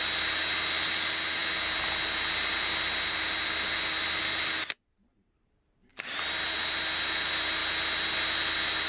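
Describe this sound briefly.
Power drill with a thin bit running at a steady high whine, drilling small holes through only the upper skin of a composite glider wing at a delamination.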